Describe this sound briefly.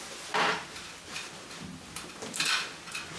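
A rubber balloon's neck being stretched and knotted by hand.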